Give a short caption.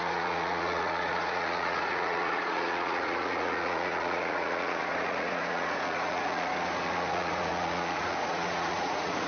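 Boat engines running steadily at close range as boats push through a sluice gate against the current, over the loud rush of white water churning through the gate.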